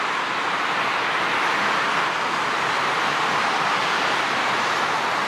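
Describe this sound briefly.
Airbus A300-600 freighter's twin jet engines heard from a distance.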